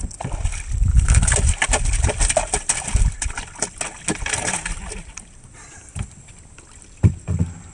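Water splashing and sloshing around a small wooden boat, with a run of knocks and clatter on the hull, busiest in the first half, as a caught fish is brought to the boat and landed. Two more sharp knocks near the end.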